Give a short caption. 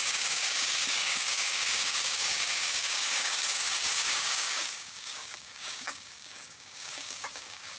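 Wet ground spice paste hitting hot oil in a kadai.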